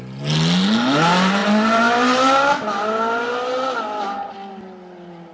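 A racing car's engine accelerating hard, its pitch climbing for about two seconds, then sliding down and fading as the car passes and draws away.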